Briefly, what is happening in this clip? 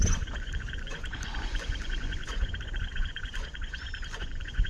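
A chorus of frogs calling in rapid, steady trills, with wind rumbling on the microphone.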